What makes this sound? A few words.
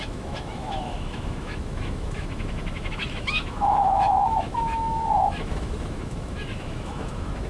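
quail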